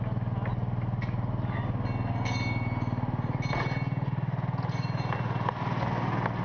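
Small engine of a ride-on miniature train running steadily with a fast pulsing hum as the train travels along its track, with a few clicks and two brief high squeals from the wheels on the rails about two and a half and three and a half seconds in.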